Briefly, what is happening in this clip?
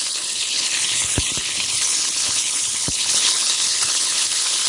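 Fish fillets frying: a steady sizzle with scattered small pops and ticks.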